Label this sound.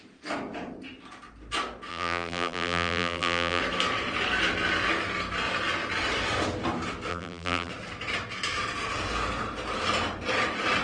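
angle grinder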